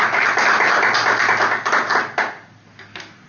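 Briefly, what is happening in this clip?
A small group of people applauding.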